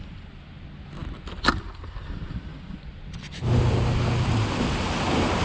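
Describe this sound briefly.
A small boat's motor running as the boat moves along the water.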